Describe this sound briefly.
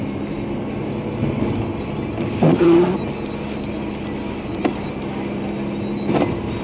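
Car driving, heard from inside the cabin: steady engine and road hum.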